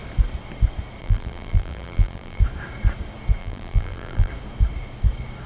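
Soft, low thumps in an even, pulse-like beat, a little over two a second, with a faint steady high hum behind them.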